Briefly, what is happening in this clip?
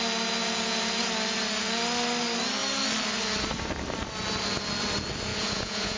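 Quadcopter drone's electric motors and propellers humming steadily, as heard from its onboard camera, the pitch wavering slightly as it holds and turns.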